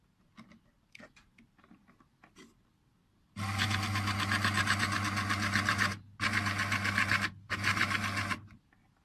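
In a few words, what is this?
tillerpilot motor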